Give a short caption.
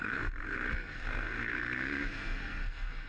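A 2020 KTM 350XC-F's single-cylinder four-stroke engine, heard from on the bike while it is ridden hard.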